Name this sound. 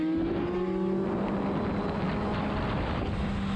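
motorcycle engine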